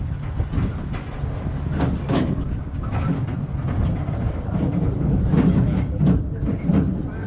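Open-sided fairground tram cars rolling along, a steady low rumble with frequent irregular rattles and knocks from the moving cars.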